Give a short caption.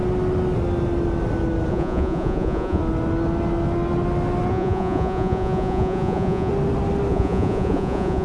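Yamaha sport bike engine running steadily at highway speed.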